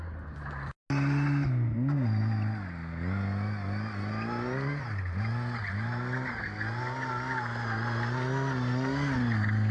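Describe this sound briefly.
Lada 2107's four-cylinder engine revving up and down again and again as the car slides through turns on concrete, with its tyres squealing.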